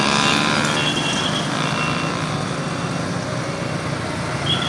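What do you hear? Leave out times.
Road traffic passing close: heavy diesel buses and trucks with small motorcycles among them.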